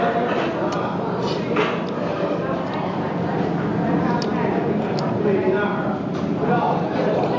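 Indistinct chatter of voices in a small eatery, with a few light clicks of a metal spoon against a ceramic bowl, two of them near the middle.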